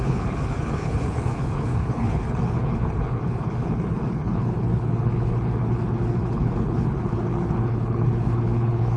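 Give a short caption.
Straight-piped 2008 BMW 535i's N54 twin-turbo 3.0-litre inline-six running at a steady highway cruise, heard from inside the cabin: a continuous low exhaust drone whose pitch shifts only a little, over road noise.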